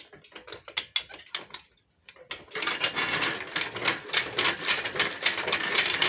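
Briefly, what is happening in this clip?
Metal clamp-on bench vise being worked by hand, its mechanism clicking sharply in short runs of about five clicks.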